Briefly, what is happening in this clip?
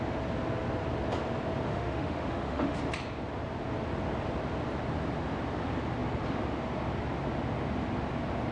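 Steady fan-like rushing noise of a running machine.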